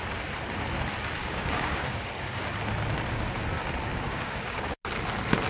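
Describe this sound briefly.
Steady rain falling on a black vinyl umbrella, heard from beneath the canopy.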